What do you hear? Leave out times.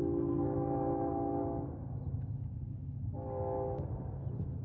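Approaching diesel freight train's air horn, led by a BNSF GE ES44DC locomotive: one long blast, a short blast.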